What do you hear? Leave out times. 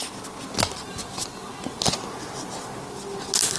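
Thin protective plastic film being peeled off an AirPods Pro charging case: a run of small crackles and clicks.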